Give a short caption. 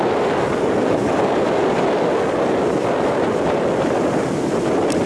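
Rough surf breaking and washing up a sandy beach in strong wind: a steady, unbroken roar, with wind on the microphone.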